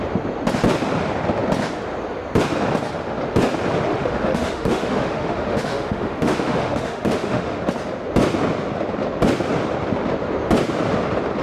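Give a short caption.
Fairey III 28-shot barrage firework cake firing.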